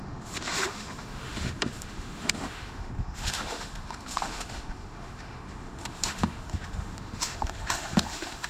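Water splashing and irregular knocks and scrapes on a fishing kayak while a hooked bass is played beside it, over a steady low rumble.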